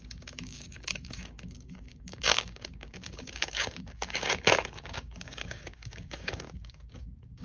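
Foil trading-card pack wrapper torn open by hand and crinkled as the cards are slid out: irregular crackling with louder rips about two and four and a half seconds in.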